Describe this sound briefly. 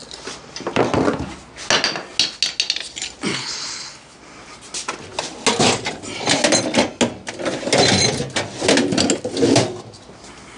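Hand tools and metal hardware clinking and knocking in an engine bay, in irregular clusters with short pauses between.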